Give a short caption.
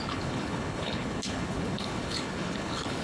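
Close-up mouth sounds of someone biting and chewing fried cassava with chili sambal: irregular wet clicks and smacks.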